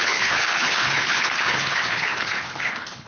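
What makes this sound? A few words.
applause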